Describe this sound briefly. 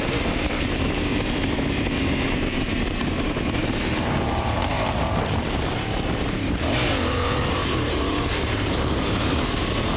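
Motorcycle engine running at highway speed, its pitch drifting up and down a few times with the throttle, under a heavy rush of wind on the microphone.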